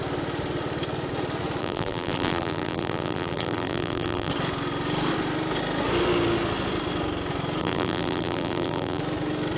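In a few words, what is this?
ATV engine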